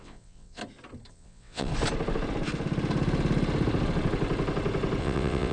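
Predator 212cc air-cooled four-stroke single-cylinder engine being pull-started. It catches about one and a half seconds in, then runs steadily with a fast, even beat.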